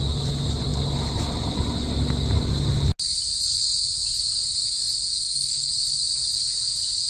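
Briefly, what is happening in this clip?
Steady, high-pitched chorus of crickets and other insects.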